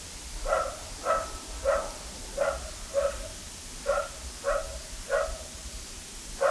Soundscapes > Nature
dogs barking at night
one, then two, then several dogs are barking faraway by night.